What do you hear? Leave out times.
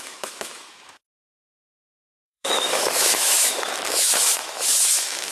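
Consumer fireworks going off: a few sharp bangs over a faint hiss, a brief dead silence.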